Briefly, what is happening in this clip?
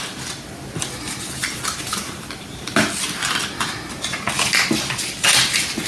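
Small paper squares rustling and crinkling as hands pick them up and push them down onto a metal ticket spike, with scattered sharp clicks.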